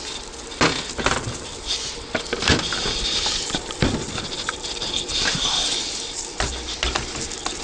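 A few short knocks and clicks from handling a countertop blender: a glass bottle set down on a wooden board, the lid pushed onto the jar of hot soup and the jar seated on its base, the loudest knock about four seconds in.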